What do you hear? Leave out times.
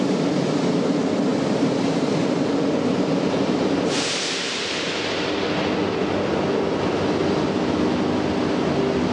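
RENFE class 446/447 electric commuter trains moving through the station.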